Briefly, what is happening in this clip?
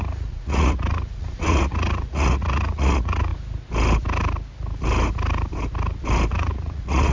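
Siamese cat purring steadily in rhythmic pulses.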